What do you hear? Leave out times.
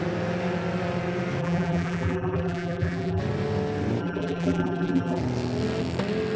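Several dirt-track race cars' engines running together as they lap the oval, their notes rising and falling as they pass.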